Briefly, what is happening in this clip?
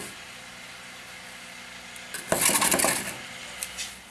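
Scissors cutting zinc-core candle wick from a spool, with handling of the cut lengths and a steady low hum underneath.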